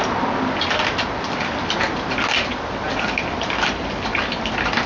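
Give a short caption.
Collie chewing a whole raw rabbit, its teeth crunching through meat and bone in irregular clicks and cracks.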